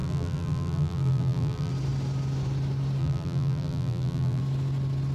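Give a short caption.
Helicopter cabin noise in flight: a loud, steady drone of rotor and engine with a strong low hum.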